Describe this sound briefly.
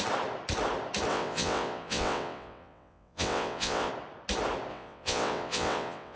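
Smith & Wesson M&P 15-22, a .22 LR AR-style rifle, fired semi-automatically at an indoor range.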